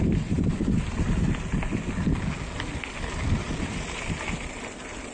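Wind buffeting a body-strapped phone microphone while riding a mountain bike, over a steady rush of tyre and road noise with a few light clicks. The buffeting eases toward the end.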